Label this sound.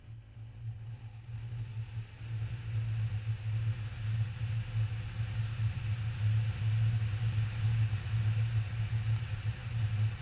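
motorcycle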